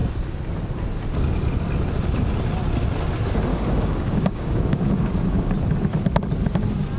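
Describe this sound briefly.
Wind buffeting the microphone of a helmet-mounted GoPro while riding an electric bike along a road: a steady, loud low rumble.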